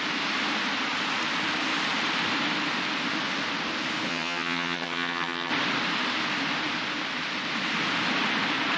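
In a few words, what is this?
surf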